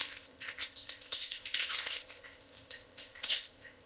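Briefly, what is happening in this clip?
Scissors snipping through the foil seal on a soda maker's CO2 cylinder neck, and the foil crinkling and tearing as it is peeled off: a long string of sharp clicks and crackling rustles.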